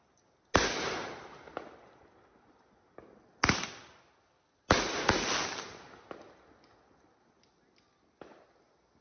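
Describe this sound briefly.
Aerial fireworks bursting overhead.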